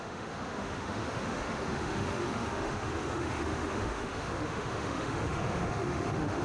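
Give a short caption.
Steady rushing of mountain stream water, with the level jumping up or down abruptly a few times.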